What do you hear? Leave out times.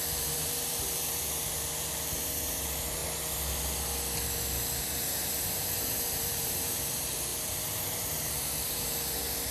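Pressure washer running steadily, a constant motor-and-pump whine under the hiss of its high-pressure jet blasting across wet concrete.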